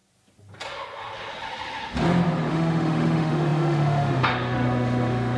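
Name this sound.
car engine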